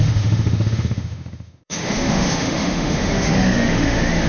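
Engine of a 125cc four-stroke pit bike running with a steady low hum that fades away and cuts to silence about one and a half seconds in, followed by quieter steady background noise.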